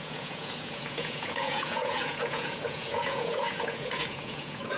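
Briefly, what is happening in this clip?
Milk being stirred with a metal whisk into a hot butter-and-flour roux in a pan, with liquid sloshing, over a steady sizzle of the cooking sauce.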